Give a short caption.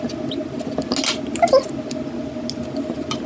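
Paper Mate Eraser Mate pen's white eraser rubbing ink off paper: faint scratchy scuffs.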